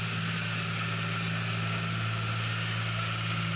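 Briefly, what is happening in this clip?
Outboard motors of rigid-hull inflatable rescue boats running steadily side by side at speed: a constant low engine drone over a steady hiss of rushing water.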